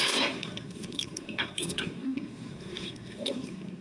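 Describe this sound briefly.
Blood pressure cuff being wrapped around an upper arm: fabric rustling and small handling clicks.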